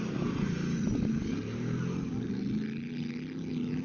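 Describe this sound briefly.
Off-road race truck's engine revving hard under load, its pitch climbing and dropping repeatedly as the driver works the throttle through mud and up a dirt mound.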